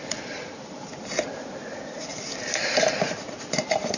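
Duct tape being pressed and folded over the rim of an empty tin can by hand: faint rustling with a few small taps, most of them in the second half.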